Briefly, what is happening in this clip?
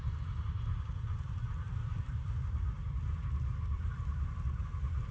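Freight cars of a long HO-scale model train rolling past close by: a steady rumble of wheels on track, with a few brief squeals.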